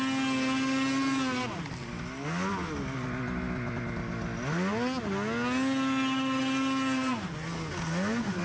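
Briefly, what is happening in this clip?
Snowmobile engine revving up and down over and over while riding in deep snow.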